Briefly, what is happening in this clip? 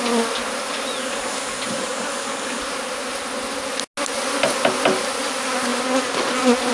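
A mass of honeybees from an opened hive buzzing in a steady drone while a frame of comb is held over a top bar hive.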